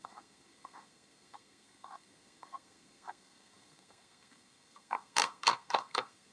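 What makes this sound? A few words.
paintbrush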